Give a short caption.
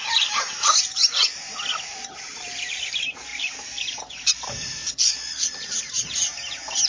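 Budgerigars chattering: a dense, continuous stream of quick high chirps mixed with lower warbling notes, with a few sharp clicks.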